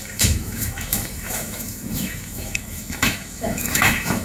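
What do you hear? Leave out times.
Water buffaloes shifting about in a shed: a few faint, scattered knocks and clicks.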